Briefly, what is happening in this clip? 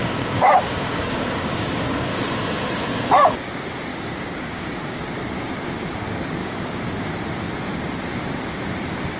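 Steady rushing noise of ocean surf breaking.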